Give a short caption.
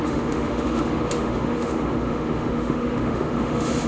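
A man chewing a chicken nugget close to the microphone, with small wet mouth clicks, over a steady low background hum.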